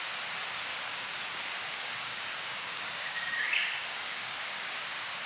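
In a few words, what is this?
outdoor ambience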